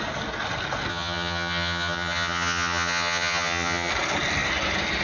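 00 gauge model freight train running past on the layout track, a steady mechanical running noise that grows louder from about one and a half seconds in as the train comes close.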